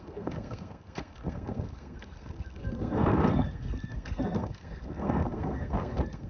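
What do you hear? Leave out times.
Footsteps knocking on the planks of a wooden boardwalk, with wind rumbling on the microphone.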